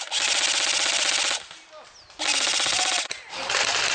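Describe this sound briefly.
Airsoft electric guns firing full-auto.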